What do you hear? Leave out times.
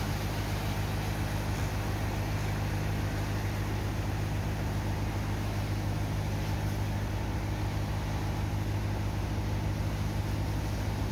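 Engine of a sand-suction pump running at a constant speed, a steady low drone, with the rush of water from hoses washing sand into slurry.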